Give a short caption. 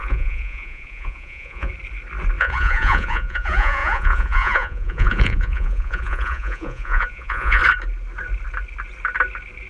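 RS600 sailing dinghy's hull rushing through the water, with spray splashing up in short louder bursts a few times, over a deep rumble of wind buffeting the boat-mounted microphone.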